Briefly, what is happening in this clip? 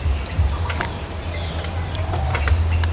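Outdoor ambience of birds chirping and calling on and off over a steady high insect buzz.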